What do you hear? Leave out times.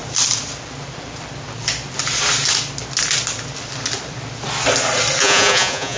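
Clear cellophane bags crinkling and rustling in the hands in irregular short bursts as they are handled.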